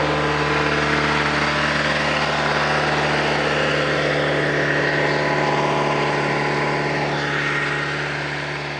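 1995 Jeep Wrangler YJ engine idling steadily at an even pitch after a cold start in below-freezing weather, fading out near the end.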